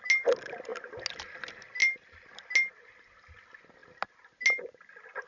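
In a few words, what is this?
pool water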